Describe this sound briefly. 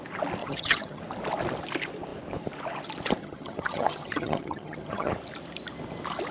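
Kayak paddling: the paddle blades dipping and water splashing and trickling off them in an irregular run of small splashes.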